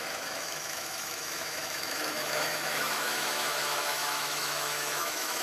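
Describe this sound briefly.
Vertical rotary cutter running steadily and milling Kashmir willow from a cricket bat blade that is fed past it on a clamped carriage.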